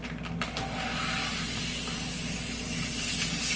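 Air being sucked out of a Ziploc freezer bag through a drinking straw: a steady hiss from about half a second in, after a few faint clicks, as the bag is vacuum-packed tight around the steak.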